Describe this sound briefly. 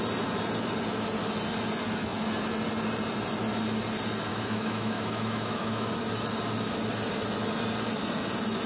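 Logosol B751 Pro band sawmill running steadily, its blade cutting lengthwise through a large spruce log.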